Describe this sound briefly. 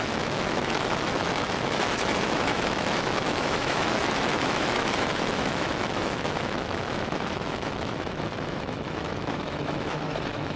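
Ginetta race car at racing speed, heard from its open cockpit: the engine running hard, largely buried under heavy wind rushing over the microphone.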